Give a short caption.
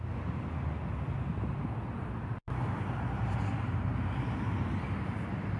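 City street traffic noise: a steady wash of passing vehicles.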